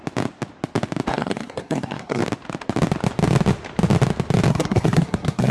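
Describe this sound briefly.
Aerial fireworks display.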